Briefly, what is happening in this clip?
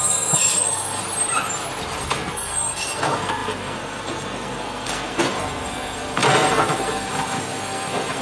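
Mack LR side-loading garbage truck's diesel engine running as its automated arm grabs, lifts and tips the polybins into the hopper, with sharp bangs of the cans against the arm and hopper and a deeper engine swell during the lift.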